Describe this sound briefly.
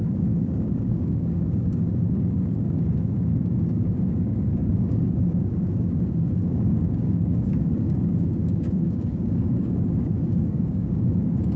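Jet airliner's engines at takeoff thrust heard from inside the passenger cabin: a steady low rumble through the takeoff roll and into the climb.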